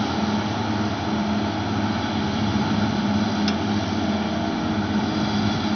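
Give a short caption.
Heavy diesel engines of Caterpillar 627G motor scrapers running steadily.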